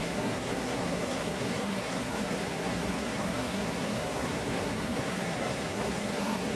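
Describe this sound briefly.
A machine running with a steady hum: a low drone with a few fixed tones above it over an even rush of noise, like a ventilation fan motor.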